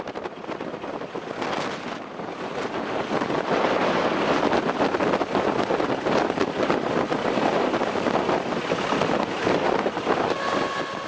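Wind rushing over the microphone in an open Ford Model T on the move, with the car's running engine and road noise underneath; it grows louder about three and a half seconds in.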